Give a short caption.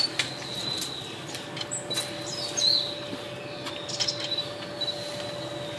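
Azure-winged magpies giving short chirping calls at intervals.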